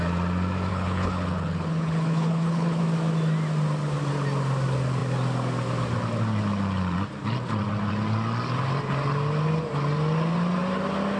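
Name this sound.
car engine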